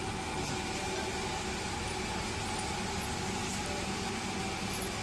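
A steady mechanical hum with an even hiss that does not change, without speech.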